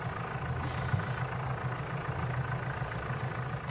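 Sailboat's inboard diesel engine running steadily with a low hum, heard from the cockpit; it cuts off abruptly near the end.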